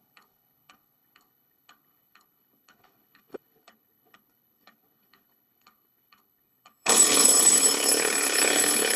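Seth Thomas clock with an 89E movement ticking about twice a second, then about six and a half seconds in its alarm suddenly goes off with a loud, continuous ringing of the alarm bell. The ringing shows that the replacement alarm mechanism, with its good spring, is working.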